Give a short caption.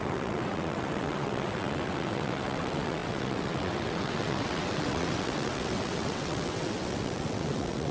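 Ocean surf breaking and washing up a sandy beach.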